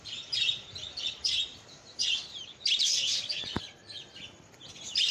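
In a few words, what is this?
budgerigar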